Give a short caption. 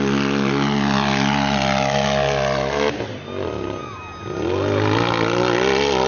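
Racing UTV engine revving hard, its pitch climbing and falling again and again as the throttle is worked.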